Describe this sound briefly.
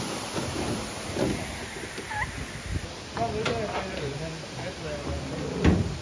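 Waterfall spray pouring and splashing onto the water around a rowboat, a steady rushing hiss.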